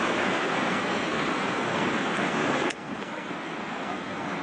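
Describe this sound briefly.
Steady rushing and churning of water as the swamp surges and spreads.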